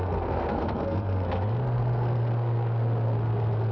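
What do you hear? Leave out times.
Datsun A14 engine in a Mazda 1000 ute running under way, with road noise.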